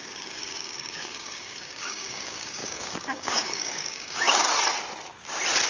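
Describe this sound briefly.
Exceed Dynamite 1/10-scale RC truck driving on asphalt: a steady high hiss with a faint thin whine.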